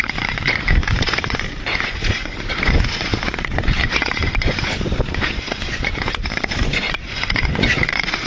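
Nordic tour-skate blades gliding and scraping over natural lake ice in steady strides, with a low rumble underneath and a few sharp clicks in the second half.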